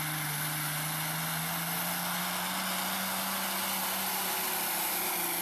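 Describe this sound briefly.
Kenworth semi tractor's turbo diesel engine running flat out under the load of a pulling sled, its pitch sagging slowly lower as the load builds.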